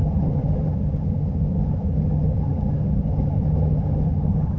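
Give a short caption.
Wind rumbling steadily on the microphone of a camera carried on a moving bicycle.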